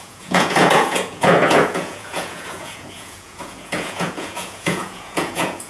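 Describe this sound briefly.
Plastic parts of a wet and dry vacuum being handled: the pleated cartridge filter and its plastic end cap scrape and rattle against the motor head as they are fitted.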